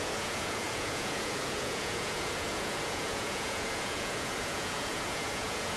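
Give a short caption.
Emergency alert alarm audio pushed into very loud, harsh static-like noise, with faint steady alarm tones buried under it and no break.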